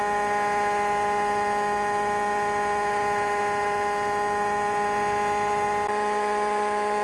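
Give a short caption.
Steady, high buzzing whine of a radio-controlled model helicopter's motor, heard from on board the helicopter carrying the camera.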